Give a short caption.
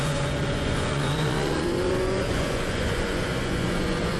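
Kawasaki Z900 inline-four motorcycle engine running under way, heard onboard with heavy wind rush.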